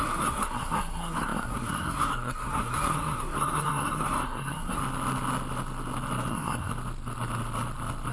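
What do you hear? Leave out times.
Motorcycle engine running under way with wind rushing past the microphone.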